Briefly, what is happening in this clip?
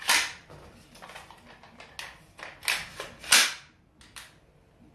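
AR-15-style rifle (DPMS A-15) charging handle being pulled back and let go again and again.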